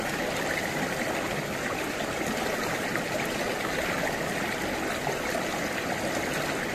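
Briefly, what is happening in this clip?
Stream water running steadily: an even, unbroken rush of flowing water.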